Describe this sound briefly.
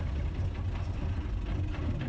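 Diesel engine of a UTB 445 4x4 tractor running steadily, heard from inside the cab.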